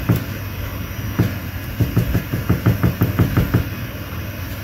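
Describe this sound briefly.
Paintbrush tapping and dabbing in a watercolour palette while picking up and mixing paint: a few separate taps.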